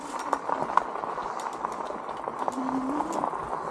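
E-bike tyres rolling along a dirt and gravel trail: a steady rough rolling noise scattered with small clicks and ticks.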